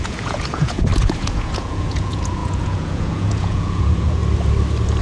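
Handling noise of a small hooked snapper being held and let swing on the fishing line: scattered clicks and a loud knock about a second in. From about two seconds in, a steady low hum sounds underneath.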